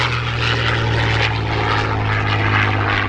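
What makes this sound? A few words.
propeller aircraft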